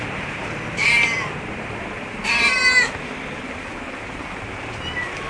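Cats meowing: a high meow about half a second in, a longer, louder meow about two seconds in, and a short faint one near the end.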